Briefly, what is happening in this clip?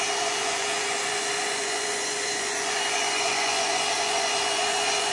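Hand-held hair dryer blowing steadily on a watercolour painting to dry the wash, with a constant motor hum and whine under the rush of air.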